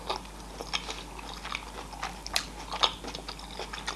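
A person chewing saucy barbecue pork ribs with her mouth closed: soft, irregular wet mouth clicks and smacks.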